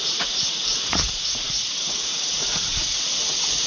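Steady, pulsing high-pitched drone of insects, with a few footsteps or knocks on rock, the loudest about a second in.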